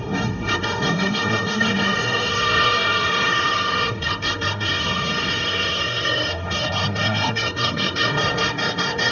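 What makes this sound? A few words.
vehicle horn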